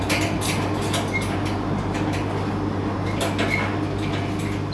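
Hanging rope perch and its fittings in a wire birdcage clicking and creaking irregularly as a scaly-breasted lorikeet bounces on it, with a few brief high squeaks.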